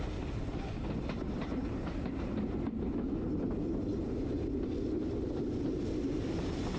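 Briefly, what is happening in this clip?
Heritage passenger train running along the line, heard from aboard.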